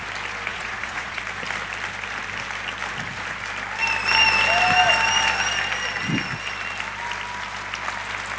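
A large audience applauding after a talk, a standing ovation. The clapping swells about halfway through, when a high held tone rises above it for a couple of seconds, then settles back to steady applause.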